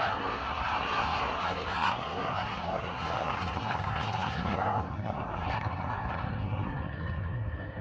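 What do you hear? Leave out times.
Northrop T-38 Talon jet trainer on its takeoff roll, its twin General Electric J85 turbojets at full power.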